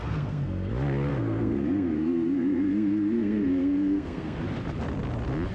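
GasGas 250 motocross bike's engine revving while being ridden around a dirt track, its pitch rising and falling with the throttle, over wind noise. The engine note drops suddenly a little after three and a half seconds in.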